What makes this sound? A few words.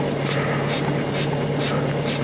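air pump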